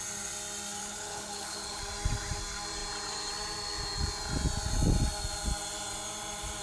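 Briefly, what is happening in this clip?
Quadcopter drone's propellers and motors whining steadily while it hovers low.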